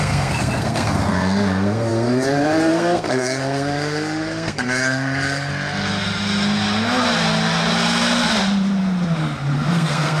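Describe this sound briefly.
Rally car engines revving hard as the cars pass on a tarmac stage, one after another, among them a Ford Fiesta Rally4. The pitch climbs and drops again and again with gear changes and lifts off the throttle.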